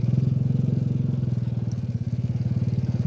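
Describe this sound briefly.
Small motor scooter's engine running steadily while riding a rough dirt track, with knocks and crackling from the bumpy ground and brush brushing past.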